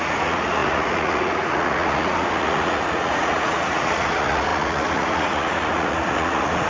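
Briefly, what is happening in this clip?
Cars and vans of a race convoy passing close by on a road, a steady rush of engine and tyre noise with low engine rumble.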